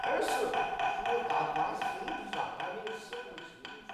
Shengshou Temple, Dazu Qu, Chongqing Shi, Chiny - The monk is praying - binaural
The monk is praying in Shengshou Temple
binaural recording, Olympus LS-100 plus binaural microphones Roland CS-10EM
Suavas Lewy
24 October 2016, 13:30